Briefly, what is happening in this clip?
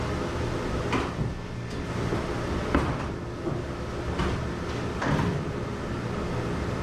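Steady hum of commercial kitchen machinery from the dish machine and exhaust hood, broken by scattered sharp knocks and clatters of dishware and a wooden board handled at a stainless steel sink.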